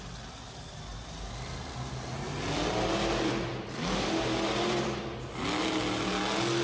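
Monster truck engine revving hard. After a low rumble it climbs in pitch about two and a half seconds in, and again about five seconds in.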